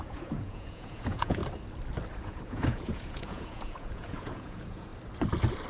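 Small waves slapping irregularly against a fishing boat's hull, over a steady rush of wind on the microphone.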